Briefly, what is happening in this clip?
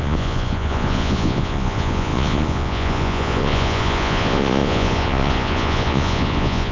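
Wind buffeting the microphone over the steady running of a Honda Super Cub C125's single-cylinder 125 cc engine on the move.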